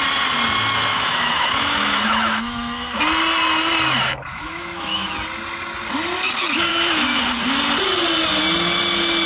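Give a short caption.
Electric motors of a Huina radio-controlled toy excavator whining in short runs as the boom, arm and bucket move.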